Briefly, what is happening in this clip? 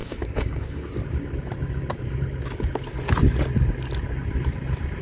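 Small screwdriver undoing the plastic screws that fix an RC car to its cardboard packaging: scattered small clicks and scrapes against the cardboard.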